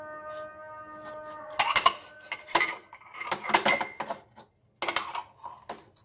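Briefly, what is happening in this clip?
Ceramic bowls and crockery clinking and clattering as they are picked up and stacked on a kitchen rack.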